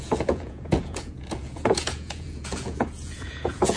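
Blister-carded action figure packages being handled and set down: scattered light clicks and knocks of card and plastic, over a steady low hum.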